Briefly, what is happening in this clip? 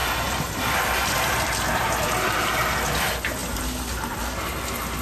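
Kitchen faucet's pull-down spray head running steadily, spraying water onto a potted plant's soil and leaves in a steel sink.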